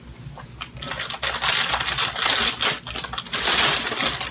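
Packaging of a blind-box vinyl figure being crinkled and torn open by hand. It is quiet for about the first second, then dense crinkling and tearing carries on, with many sharp crackles.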